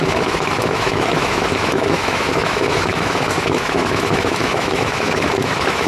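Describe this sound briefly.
Battered pineapple rings deep-frying in hot coconut oil in a steel wok: a steady, dense sizzle and crackle.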